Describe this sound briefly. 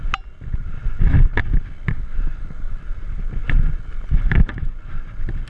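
Framed Alaskan fat-tire mountain bike riding a dirt singletrack.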